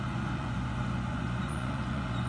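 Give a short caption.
JCB 3DX Super backhoe loader's diesel engine running under load as the front bucket pushes and levels soil.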